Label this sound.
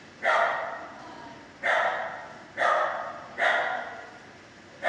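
dog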